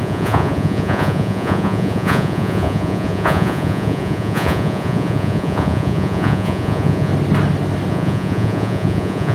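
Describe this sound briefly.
Indesit IDC8T3 condenser tumble dryer running: a steady motor and fan hum, with irregular light clicks and knocks as the load tumbles in the drum.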